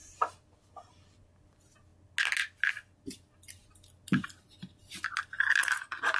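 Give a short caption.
Irregular rustling, clicks and knocks from stuffed toys and small objects being handled and moved about, coming in scattered clusters.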